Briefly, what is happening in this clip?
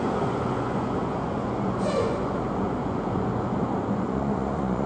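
Airbus A320's twin IAE V2500 turbofan engines at climb power just after takeoff: a steady jet roar that builds to its loudest.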